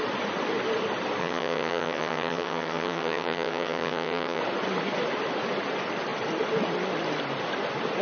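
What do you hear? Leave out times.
Shallow, rocky stream flowing steadily over stones, a continuous rushing of water.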